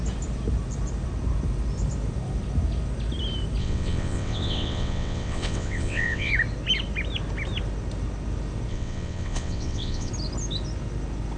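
Small birds chirping in short scattered calls, busiest about halfway through and again near the end, over a steady background hum and hiss.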